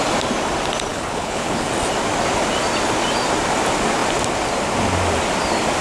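Steady rushing of a fast, shallow river over its riffles, with a few short sharp clicks about half a second, a second and four seconds in.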